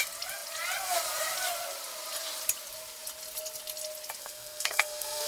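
Adhesive masking tape being peeled off a painted motorcycle fuel tank: a crackling, tearing rustle that swells about half a second in and again near the end, with brief squeaks and a few sharp clicks. A faint steady tone runs underneath.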